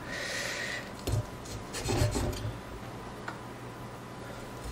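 Kitchen knife slicing raw beef on a wooden cutting board: faint scraping strokes through the meat, with a couple of light taps of the blade against the board.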